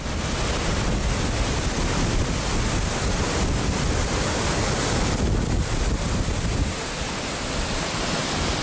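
Wind buffeting the microphone over the steady rush of a river, a dense noise with a gusty low rumble.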